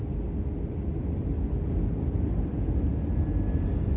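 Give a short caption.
Steady cabin noise of an Airbus A320ceo on approach, heard inside the cabin beside the engine: a deep, even rumble of engine and rushing air.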